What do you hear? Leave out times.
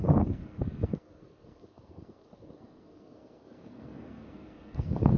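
Gusty wind on the microphone, coming and going in irregular bursts.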